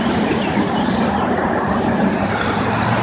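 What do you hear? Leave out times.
Steady hum of road traffic, with a few faint short high chirps now and then.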